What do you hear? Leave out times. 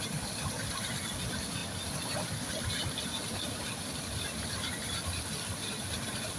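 A mass of koi churning and splashing at the pond surface, their mouths gulping and slurping at the water in a continuous patter of small splashes, over a steady high hiss.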